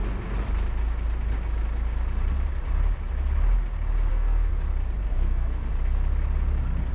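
Car transporter truck on the move, heard from a camera on top of the minibus it carries: a steady low engine rumble under a haze of road noise, a little louder in the middle.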